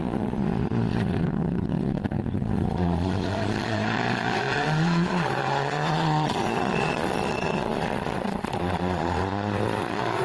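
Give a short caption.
Rally cars, Subaru Impreza WRX STIs among them, driven hard past the roadside on a gravel stage, their turbocharged flat-four engines revving up and down through gear changes and lifts. The passes are cut together abruptly.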